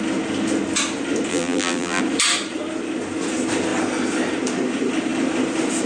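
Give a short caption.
Scattered clanks and scrapes of a hand tool against the stainless-steel bowl of a large dough mixer as kneaded dough is worked out of it, over a steady machine hum.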